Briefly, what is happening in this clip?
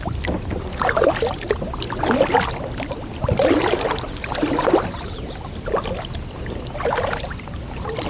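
Kayak paddle strokes.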